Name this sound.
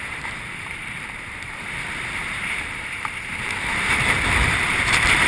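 snowboard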